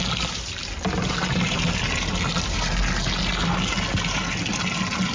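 Water from a garden hose pouring steadily into a plastic barrel of chicken manure and water, filling it up for fermented liquid fertiliser. A single light knock about a second in.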